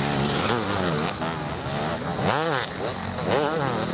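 Dirt bike engine revving up and down repeatedly under throttle on a muddy climb, with sharp rises in pitch about halfway through and again near the end.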